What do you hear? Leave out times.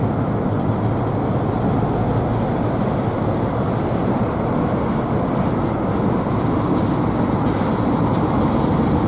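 Freight wagons of a diesel-hauled work train rolling past.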